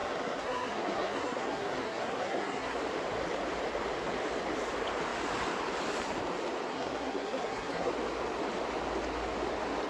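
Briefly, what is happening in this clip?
Shallow stream running steadily: an even, unbroken rush of flowing water.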